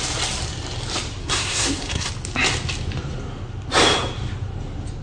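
A low steady hum with a few short, soft swishes on top, the loudest about three and a half seconds in.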